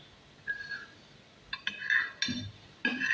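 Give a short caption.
Kitchen knife tapping and clinking against the bottom of a glass baking dish as it cuts set jelly into small pieces, in faint, irregular strokes.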